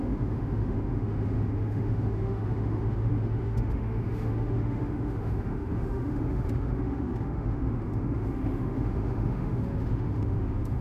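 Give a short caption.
Car engine and tyre noise heard from inside the cabin as a steady low hum, with the engine pulling uphill on a winding mountain road.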